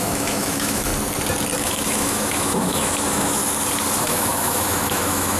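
Turbot frying slowly on one side in oil in a stainless frying pan, a faint steady sizzle with a few light clicks of a metal utensil in the pan.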